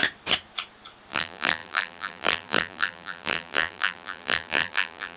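A steady rhythm of sharp, dry clicks, a loud pair about once a second with softer clicks in between, making a ticking beat.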